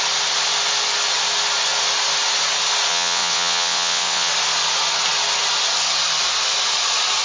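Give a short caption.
Plunge router with a carbide end mill switched on, spinning up quickly to a steady high whine and running evenly.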